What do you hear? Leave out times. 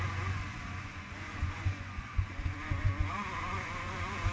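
Dirt bike engine running hard at speed, heard from the onboard camera, its pitch wavering up and down with the throttle over a heavy rumble.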